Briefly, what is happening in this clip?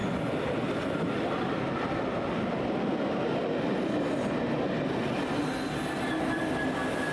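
Rake of railway passenger coaches running past close by, a loud steady rumble of wheels on rail with clattering over the rail joints.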